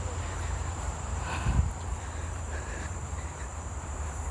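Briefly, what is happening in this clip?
Insects in dense forest making a steady, high-pitched drone, over a constant low rumble.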